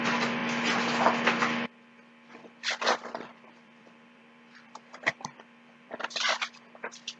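Pages of a picture book being opened and turned by hand: a few short rustles and flaps of paper, over a steady electrical hum that drops much quieter about two seconds in.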